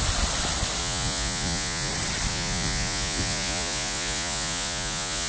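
Fountain jets splashing into a stone basin: a steady rushing spatter of falling water.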